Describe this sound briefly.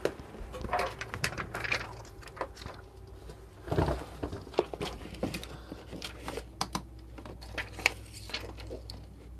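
Handling noise: scattered light clicks, knocks and rustles of a hand working at the back of a coffee grinder and fitting its power cable.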